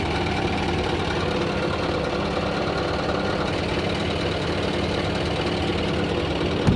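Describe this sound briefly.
Scania R truck's diesel engine idling steadily.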